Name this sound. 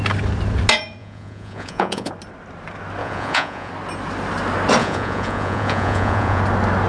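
ratchet strap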